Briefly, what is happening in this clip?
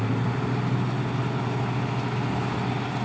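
Claas Dominator 108 combine harvester's diesel engine running steadily under a haze of working machinery noise.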